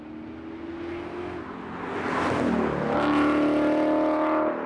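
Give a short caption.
2017 Ford Mustang coupe at rally speed.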